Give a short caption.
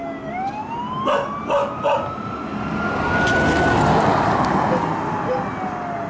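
Police vehicle siren wailing.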